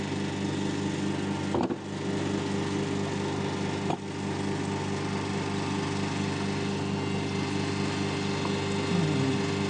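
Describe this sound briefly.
Steady, even drone of the hydraulic machinery that drives a remotely operated crude-oil-sludge cleaning robot.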